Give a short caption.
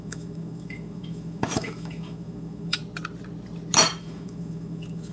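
Hard plastic clacks of a hot glue gun being set down and handled on a countertop: two loud sharp clacks and a few lighter clicks, over a faint steady hum.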